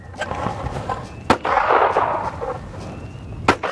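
Two shotgun shots about two seconds apart, one fired at each clay of a simultaneous pair.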